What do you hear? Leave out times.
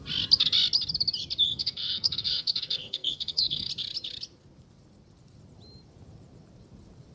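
Dartford warbler singing: four bouts of rapid, scratchy warbling.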